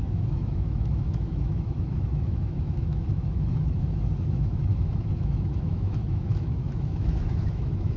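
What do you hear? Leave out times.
Cabin noise of a Boeing 777 airliner on final approach: a steady low rumble of engines and airflow heard from inside the cabin.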